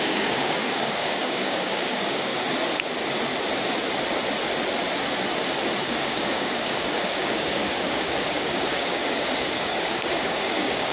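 Shallow river flowing over a flat rock bed, a steady rush of running water. A single light click about two and a half seconds in and a fainter one near the end.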